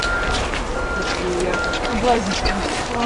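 An insect buzzing in short spells that come and go, over faint voices of people in the background, with one sharp click under half a second in.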